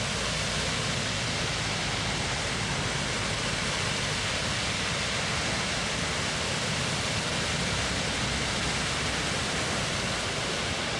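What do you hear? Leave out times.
Cars driving through deep flood water, their tyres throwing up spray with a loud, steady rushing hiss over the low sound of the engines.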